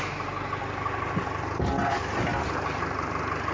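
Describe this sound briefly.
An engine idling steadily, likely the tractor with the hay wagon, under about half a dozen sharp knocks and scrapes of pitchforks working packed hay and pitching it onto a wooden wagon bed.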